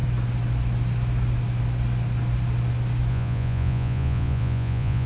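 A steady low mechanical hum with a faint hiss over it, unchanging in pitch and level.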